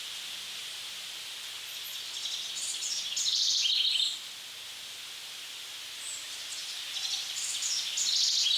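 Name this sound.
bird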